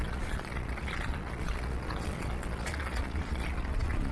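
Footsteps walking at an even pace, about two steps a second, over a steady low city rumble.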